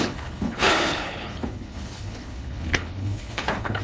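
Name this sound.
door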